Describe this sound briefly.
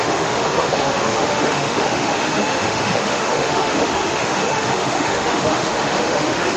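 Steady rushing noise of water circulating through rows of aquarium tanks and their filtration plumbing.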